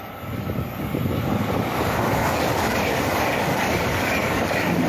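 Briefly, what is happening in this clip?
SNCF BB 60000 diesel locomotive running and approaching with a steady low engine hum.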